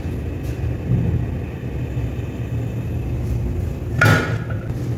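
A single sharp metallic clank of the frying pan knocking against the gas stove's iron grate about four seconds in, with a short ringing tone after it, over a steady low hum.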